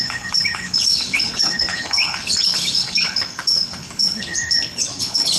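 Several caged lovebirds chirping: a rapid, continuous run of short, sharp, high-pitched chirps with quick rising squeaks in between.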